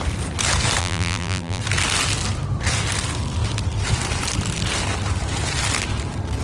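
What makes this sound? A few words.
footsteps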